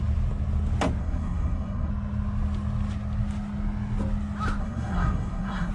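CAT 938K wheel loader's diesel engine idling with a steady low hum, heard from the cab, with one sharp click about a second in. Crows cawing repeatedly from about four and a half seconds in.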